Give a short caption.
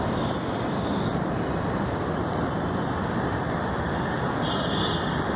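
Steady, even rushing background noise outdoors.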